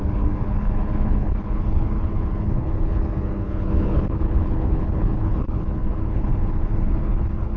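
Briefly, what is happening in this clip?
Snowmobile engine running at trail speed, loud and steady over a low rumble.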